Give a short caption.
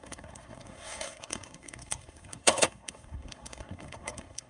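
Metal camp cookware and utensils clinking and scraping.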